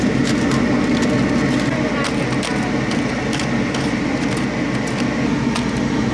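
Busy food-stall background of steady hum and distant chatter, with scattered sharp clicks of metal tongs against a stainless wire draining rack.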